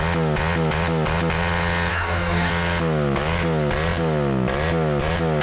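Bajaj Pulsar 180's single-cylinder engine revved through an aftermarket SC Project exhaust, the throttle blipped over and over so the revs rise and fall a few times a second. The revs are held briefly before the middle, then a quicker string of blips follows.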